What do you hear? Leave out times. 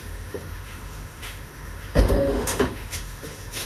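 Light knocks and scrapes of a wooden spoon stirring in a frying pan of cream sauce.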